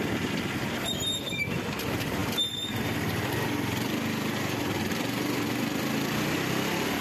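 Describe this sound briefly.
Engine of the vehicle carrying the camera, running steadily as it drives slowly along the street, mixed with wind and road noise.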